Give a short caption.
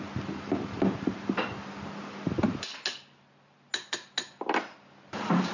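Knocks and taps of heavy wooden boards and timber blocks being set and fitted together, over a steady hum.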